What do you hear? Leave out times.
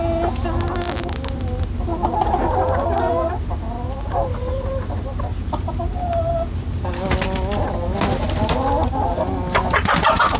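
A flock of hens clucking and squawking.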